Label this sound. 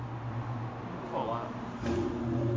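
engine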